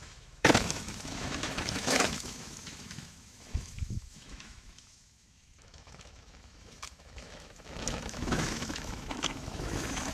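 Downhill mountain bikes going past on a dirt trail, tyres crunching and skidding over dry leaves and loose ground, with clicks and rattles from the bikes. One goes by suddenly about half a second in and another passes near the end.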